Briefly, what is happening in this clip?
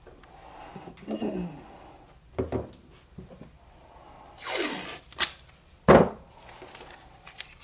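Blue masking tape being pulled, torn and pressed down by hand on a wooden workbench: scattered rustles, crinkles and small knocks.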